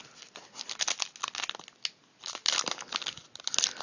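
A foil trading-card pack wrapper crinkling in irregular crackly bursts as it is handled and torn open, loudest about a second in and again near three seconds.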